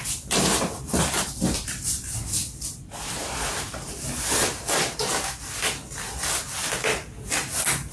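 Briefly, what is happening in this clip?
Cut cardboard plates being handled and slid into a nylon plate carrier: rustling, scraping and light knocks.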